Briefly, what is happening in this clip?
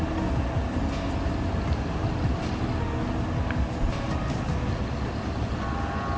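Low, steady background rumble with a faint hum and a few soft clicks: quiet room noise.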